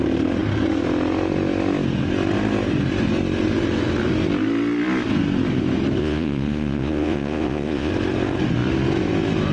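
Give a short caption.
Husqvarna FX350's single-cylinder four-stroke engine running while the bike is ridden, its pitch rising and falling as the throttle changes.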